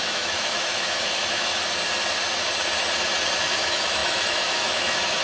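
Minitrix N-scale BB 15000 model electric locomotive running flat out on a rolling-road test stand at about 15 volts, its motor and drive making a steady, high whir.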